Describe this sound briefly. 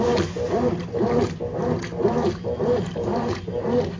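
Consul Maxi Economia 13 kg (CWE13) top-loading washing machine agitating a single-size comforter on its stain-removal cycle.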